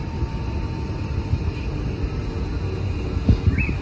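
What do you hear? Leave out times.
Transperth A-series electric multiple-unit train pulling slowly into the platform, with a low rumble throughout.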